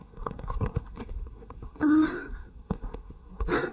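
Soft, sticky clicks and crackles of slime shifting against a phone's microphone as the phone lies buried in the slime, with a short muffled burst about halfway through.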